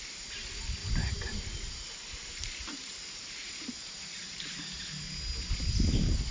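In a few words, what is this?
elephant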